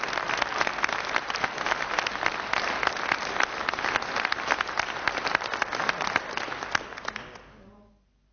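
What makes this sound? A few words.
applause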